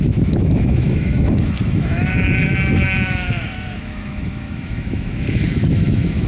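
A sheep bleats once, a long call of about a second and a half that rises and falls, and near the end a shorter, higher bleat follows, over low rumbling background noise.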